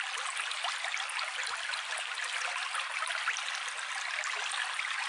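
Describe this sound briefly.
Steady bubbling, trickling water, a continuous fizz thick with tiny pops.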